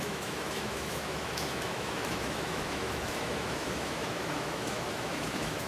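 Steady, even hiss of classroom room noise, with a few faint light taps of chalk writing on a blackboard.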